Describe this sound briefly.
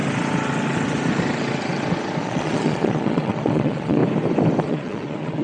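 Wind buffeting the microphone over the running of a small motorbike engine, heard while riding along a road.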